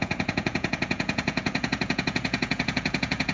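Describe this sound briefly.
Backhoe-mounted hydraulic breaker hammering concrete with rapid, even blows.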